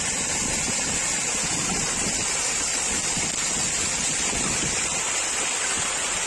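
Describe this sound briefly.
Water rushing and splashing down a small rocky cascade.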